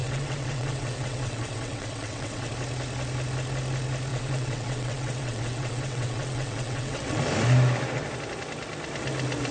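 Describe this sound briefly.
BMW M62 V8 engine idling with a noise from its top end.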